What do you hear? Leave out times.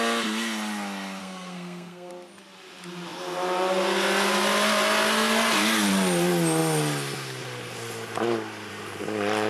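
A racing hatchback's engine revving hard through a cone slalom. Its pitch climbs and drops again and again as the driver accelerates and lifts between the gates, with tyres squealing at times.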